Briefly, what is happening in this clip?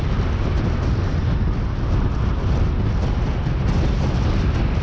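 Car driving along, with a steady low rumble of road and wind noise.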